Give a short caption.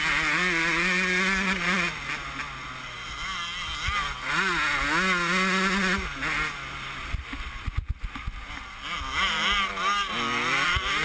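Kawasaki 125 cc two-stroke motocross bike's engine heard on board under race riding, its pitch climbing hard through each gear and dropping back again and again as the throttle is worked and gears are changed.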